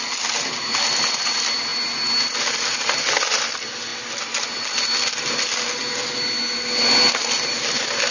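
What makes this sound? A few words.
vacuum cleaner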